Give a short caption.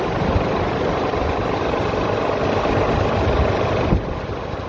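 Scania P tipper truck's diesel engine running.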